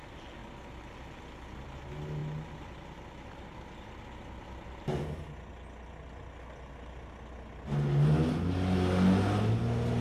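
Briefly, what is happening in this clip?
Diesel engine of a military tractor truck hauling a flatbed trailer, running steadily.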